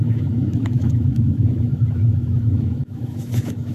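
A steady low hum of background noise, with a few faint ticks. It drops out briefly about three seconds in, then carries on.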